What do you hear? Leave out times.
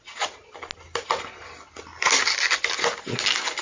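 Sticker seal being peeled off a paperboard box and the box flap pried open: scattered clicks, scratches and paper rustling.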